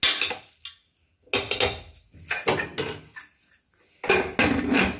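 Metal spoon scraping and clanking against the inside of an aluminium pressure cooker while mixing cooked biryani rice, in four short bursts of strokes.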